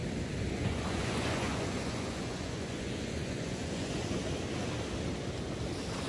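Ocean surf: small waves breaking and washing up the sand in a steady wash, with a louder swell of surf near the end.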